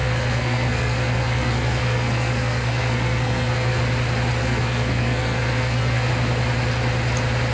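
Steady low electrical-sounding hum under a constant hiss, unchanging in level throughout.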